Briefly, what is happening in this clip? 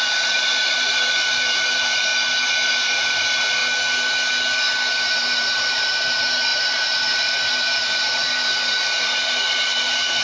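CNC wood router's 4.5 kW spindle motor running with a steady high whine while its bit carves a relief panel into wood, with a constant hiss of cutting under it.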